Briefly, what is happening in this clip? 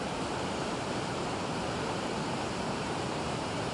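Surf breaking on a rocky shore: a steady, unbroken wash of wave noise.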